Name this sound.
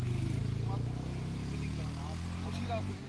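vehicle engine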